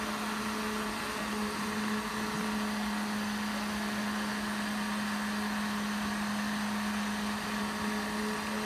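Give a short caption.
Commercial high-speed blender running at full speed through a jar of fruit slushie, a loud, steady motor hum at one unchanging pitch over the churning of the mix.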